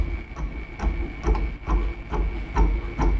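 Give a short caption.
Sieg SX3L milling machine's spindle turning a UPA3 Wohlhaupter boring head while its single-point tool cuts aluminium: a steady high whine over a low rumble.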